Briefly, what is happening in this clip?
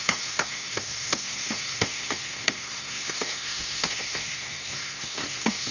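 Beef rib meat and sliced onion, green pepper and carrot sizzling in oil in a nonstick wok, stir-fried with wooden spoons that knock against the pan now and then in sharp clicks over the steady sizzle.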